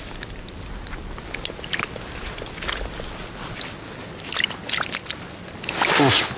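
Scattered crunches and crackles of snow and slushy ice at an ice-fishing hole, with clothing rustling as a crouched angler works the line by hand. Near the end, a short loud sound falls steeply in pitch.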